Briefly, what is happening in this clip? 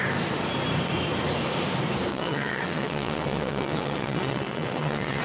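Outdoor bird sounds over a steady background hum.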